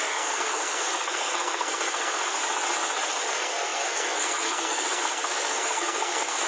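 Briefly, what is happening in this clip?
Homemade bench belt sander running with plywood pressed against the moving abrasive belt: a steady, even hiss of sanding over the motor's hum.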